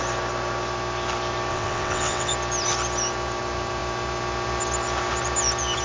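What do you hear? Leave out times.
Handheld heat gun running steadily, its blower motor giving a constant hum and whine, as it shrinks heat-shrink tubing over wire splices. Faint high chirps and a few light clicks come and go over it.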